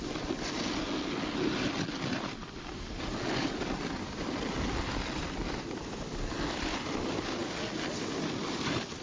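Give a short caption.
Wind rushing over the microphone of a camera carried downhill, mixed with the scrape of a snowboard and skis over packed snow. The rushing noise is steady, with a few swells of harsher hiss as the rider turns.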